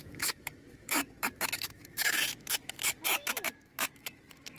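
Adhesive tape being pulled off the roll in short strips and pressed over the open face of a metal ceiling fan box to seal it: a string of short pulls, with one longer pull a little over two seconds in.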